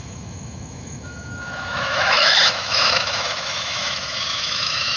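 Converted Tyco Twin Turbo Lamborghini RC car, its stock motors overdriven on a 3S lipo, whining with its tyres rasping on concrete as it accelerates away. There is a loud rushing burst about two and a half seconds in, then a steady noisy whine, over a thin high steady tone.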